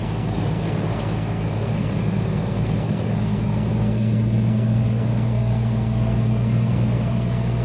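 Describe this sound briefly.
Inside a LAZ articulated city bus pulling away and driving: the engine's note shifts in steps as it picks up speed.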